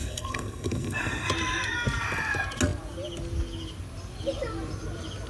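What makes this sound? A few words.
rooster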